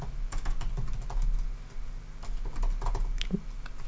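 Typing on a computer keyboard: an irregular run of key clicks as a terminal command is typed out.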